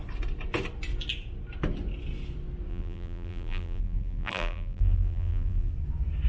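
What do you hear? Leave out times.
Ferry cabin door being opened by its lever handle: a few sharp clicks of the handle and latch.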